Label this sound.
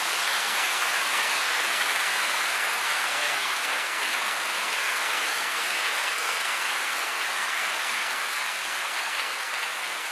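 audience applause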